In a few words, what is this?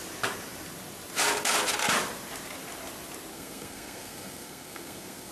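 soil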